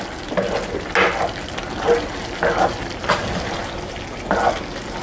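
Black plastic spoon stirring rice as it cooks in liquid in a stainless steel skillet: a series of short scrapes and knocks against the pan, irregular and about every half second to a second, over a faint steady sizzle of the cooking rice.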